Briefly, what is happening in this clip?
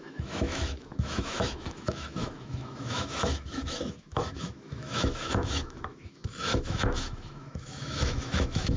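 Knife chopping food on a cutting board in quick, uneven strokes with short pauses.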